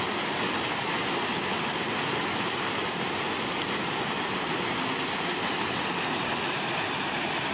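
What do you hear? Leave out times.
Water trickling quietly over a rolling granite sphere fountain.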